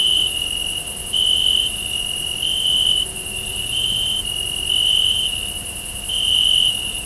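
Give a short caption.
Crickets chirping.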